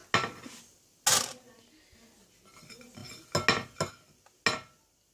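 A few sharp, separate knocks and clatters of metal kitchenware, about six in all. The loudest come about a second in and just before the end.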